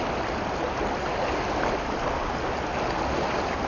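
Shallow, fast river running over weed beds and stones: a steady rush of flowing water.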